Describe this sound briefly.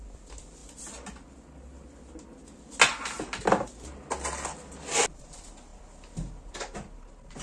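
Scattered handling sounds of household tidying.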